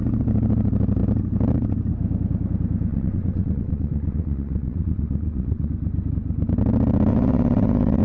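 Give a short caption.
Triumph Scrambler 1200 XC's 1200 cc parallel-twin engine running as the bike rides through traffic.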